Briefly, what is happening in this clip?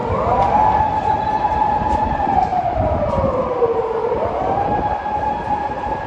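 Emergency-vehicle siren wailing.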